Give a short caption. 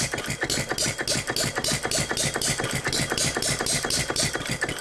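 Philip Duclos Odds n Ends model hit-and-miss engine running with a fast, regular firing beat. Its piston is sealed with a Viton O-ring and its governor has been restricted, and the owner says it still has issues.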